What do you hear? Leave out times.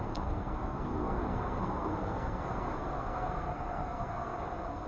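E-bike being ridden along a paved path: steady tyre and wind noise.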